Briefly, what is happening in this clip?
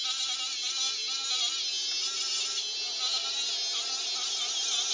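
Electric pet hair clipper buzzing steadily as it shaves through a cat's long, matted fur, its pitch wavering slightly as the blades work through the coat.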